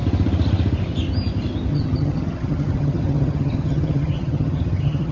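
Low, steady rumble of a Boeing 737-800's CFM56 jet engines passing at a distance, with a few faint bird chirps above it.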